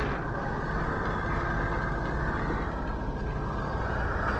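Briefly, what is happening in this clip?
Volvo B7RLE bus driving, heard from inside the rear of the saloon.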